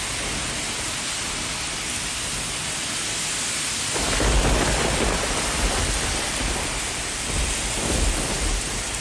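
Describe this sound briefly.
Heavy rain falling steadily during a thunderstorm.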